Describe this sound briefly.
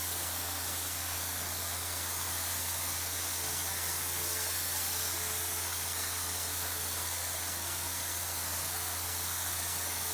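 Compressed-air spray gun spraying a tinted shading coat onto a cherry tabletop: a steady hiss of air and finish, over a constant low machine hum.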